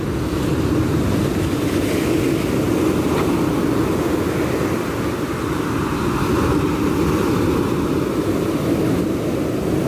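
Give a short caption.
Steady, loud rumble of wind buffeting the microphone over surf breaking on the beach.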